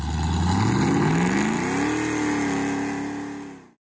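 An engine revving: its pitch climbs steadily for about two seconds, then holds at a steady high rev and fades out near the end.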